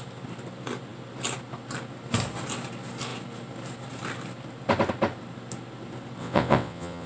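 Close-up chewing and lip-smacking while eating a chicken sub sandwich: scattered soft clicks and wet mouth noises, with a few brief voiced sounds from the eater in the second half.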